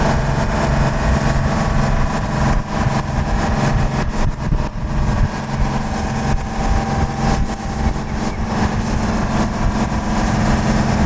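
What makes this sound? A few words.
vehicle engine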